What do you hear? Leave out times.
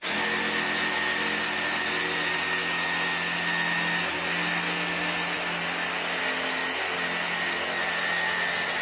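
Jigsaw cutting a rounded curve in an MDF panel: a steady motor-and-blade noise with a constant high tone.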